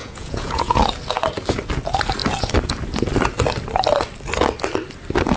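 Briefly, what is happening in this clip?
A person biting and chewing hard, clear ice cubes.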